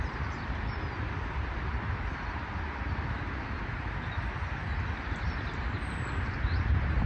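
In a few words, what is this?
wind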